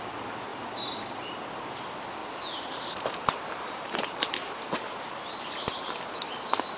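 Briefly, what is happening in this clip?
Footsteps pushing through forest undergrowth.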